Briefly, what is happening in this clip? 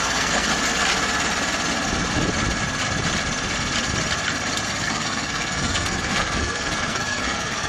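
Small engine of a 7¼-inch gauge diesel-outline miniature locomotive running steadily at close range as the locomotive moves along the track, with scattered short clicks.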